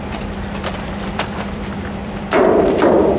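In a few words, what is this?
thump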